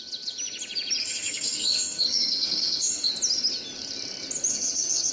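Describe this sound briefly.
Songbirds singing.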